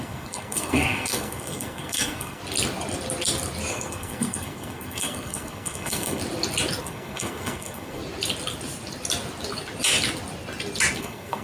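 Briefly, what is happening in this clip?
Close-up wet eating sounds.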